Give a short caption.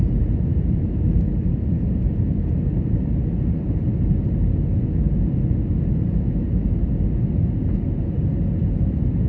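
Steady low cabin rumble of an Airbus A320neo airliner in descent: engine and airflow noise heard from a window seat over the wing, with a faint steady hum on top.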